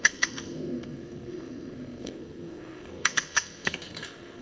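Sharp metallic clinks from the steel rigging of a hand stump-pulling winch: two just after the start, then a quick run of four about three seconds in, over a steady low hum.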